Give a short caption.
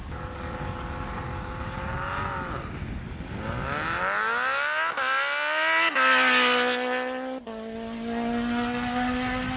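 Drag racing engine revving.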